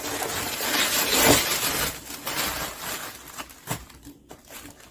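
Green tissue paper rustling and crinkling as it is pulled open by hand, loudest in the first couple of seconds, then dying down to a few faint handling sounds.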